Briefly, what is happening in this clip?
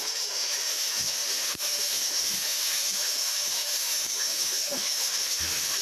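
Egg sizzling in hot oil in a steel wok, with a slotted metal spatula scraping and tapping on the pan as the egg is broken up and scrambled.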